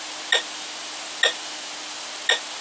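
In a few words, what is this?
ticking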